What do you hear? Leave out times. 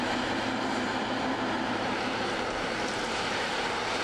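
Heavy equipment's diesel engines running under load while a derailed freight car is dragged and hoisted upright, with steady metal scraping and grinding.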